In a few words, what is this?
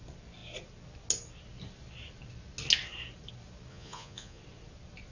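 skewers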